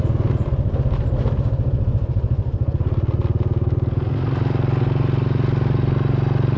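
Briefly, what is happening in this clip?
Vehicle engine running while under way, with a steady low drone whose pitch steps up and down a few times.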